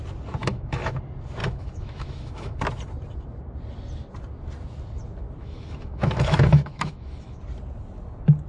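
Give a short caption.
A BMW 630i's plastic air filter housing being worked loose and lifted out of the engine bay: scattered plastic clicks and knocks.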